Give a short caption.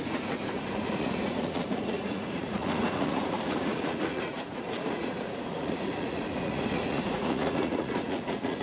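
Norfolk Southern freight train led by an EMD GP60 and two more diesel locomotives.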